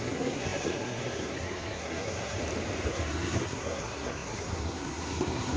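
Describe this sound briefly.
Sea surf: waves breaking and washing over rocks and up the sand in a steady rush of foaming water.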